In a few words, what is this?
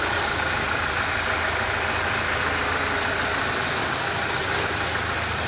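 diesel engine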